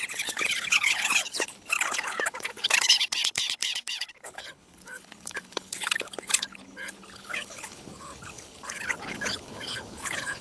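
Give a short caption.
Children's high-pitched shouts and laughter, with scattered sharp knocks among them.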